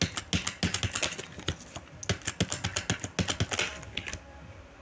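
Typing on a computer keyboard: quick runs of key clicks, thinning out to a few scattered keystrokes near the end.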